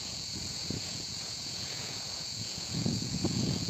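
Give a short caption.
Cicadas chirring in a steady high-pitched drone.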